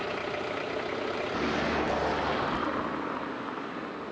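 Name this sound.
car engine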